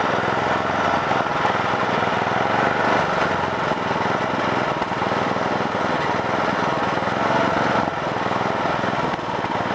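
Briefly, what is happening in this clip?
Riding lawn mower engine running steadily while it tows a small flatbed trailer.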